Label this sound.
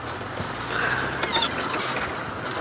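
vehicle engine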